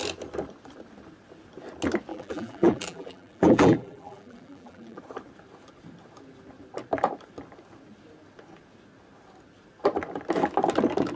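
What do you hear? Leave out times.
Hand tools working on a Minarelli AM6 two-stroke engine's ignition side: irregular metallic clicks, knocks and clinks, a run of light ticks, and a few longer scraping rattles as the ignition parts are unbolted and taken off.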